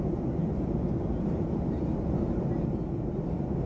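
Steady low cabin noise of a Boeing 737-500 in flight, heard inside the cabin from a window seat over the wing: its CFM56-3 turbofan engines and the rush of air over the fuselage, holding an even level and pitch throughout.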